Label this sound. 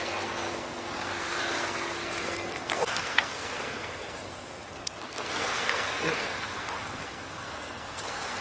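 sea waves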